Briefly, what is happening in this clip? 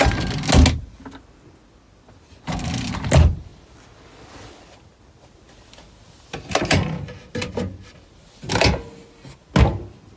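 Wooden drawers and cabinet doors in a motorhome being opened and pushed shut: short sliding rubs that end in a thunk, about seven knocks spread irregularly over the stretch.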